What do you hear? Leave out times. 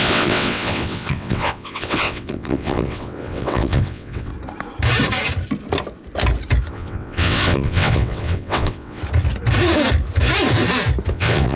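Handheld drum drain auger running.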